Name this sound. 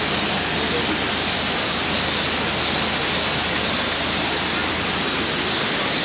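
water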